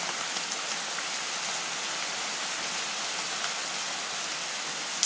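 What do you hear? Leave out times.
Steady rain falling: an even hiss with scattered sharper ticks of single drops.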